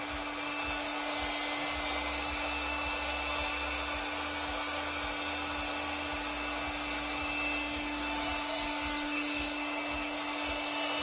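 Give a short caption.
Handheld electric air blower running steadily, an even rush of air with a constant motor whine.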